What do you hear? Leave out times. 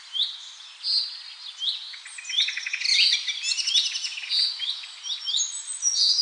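Birds chirping.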